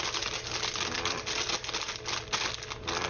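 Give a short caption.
Thin clear plastic cookie wrapper crinkling continuously as it is worked off a plastic tray of cookies, with irregular crackles.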